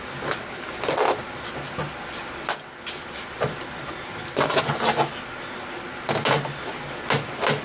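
Small picture frame being closed up: several sharp clicks as its backing is pressed in and the clips on the back are pushed down. Between the clicks, the frame and board scrape and rub against the tabletop.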